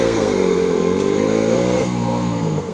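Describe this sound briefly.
KTM Duke's single-cylinder engine revving as the bike is ridden through deep mud.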